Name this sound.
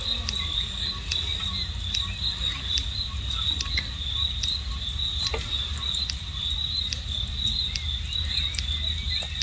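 insect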